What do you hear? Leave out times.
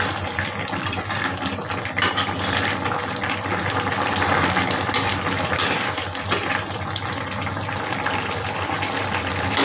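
Soybean and potato curry simmering in a kadhai: a steady bubbling hiss.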